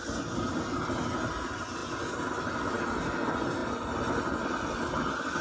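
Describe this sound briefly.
Long-wand propane torch burning steadily with an even rushing noise as it heats a tray of metal hardware to burn off the factory residue and lacquer.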